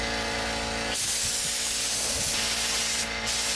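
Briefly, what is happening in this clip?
Compressed-air spray gun hissing steadily as it sprays clear coat onto a motorcycle fairing.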